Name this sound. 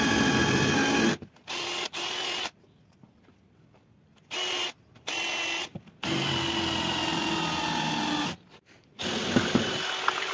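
cordless drill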